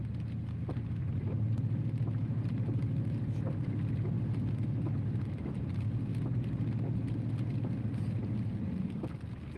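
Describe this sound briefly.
Rain falling on a car's roof and windshield, heard from inside the cabin, with scattered sharp drop ticks over the low rumble of the car's tyres driving through standing floodwater.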